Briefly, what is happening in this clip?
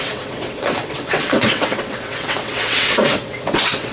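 A few faint, short clicks and rustles from a smartphone being handled and its touchscreen tapped, over quiet room tone.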